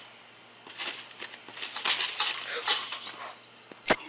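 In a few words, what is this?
trampoline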